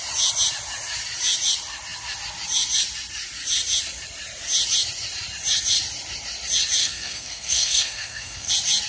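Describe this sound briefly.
Night insects calling in chorus.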